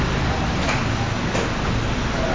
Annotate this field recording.
Rain, Construction, Traffic Sound, Zoom H6 MS